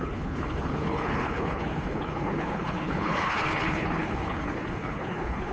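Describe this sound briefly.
Steady vehicle and road noise.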